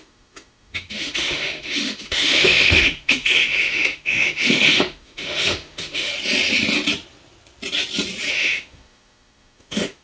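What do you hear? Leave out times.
Posca paint-pen tip scratching over paint-layered watercolor paper in short squiggly strokes.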